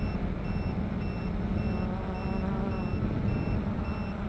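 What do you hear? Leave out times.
Model aircraft motor and propeller heard from the onboard camera.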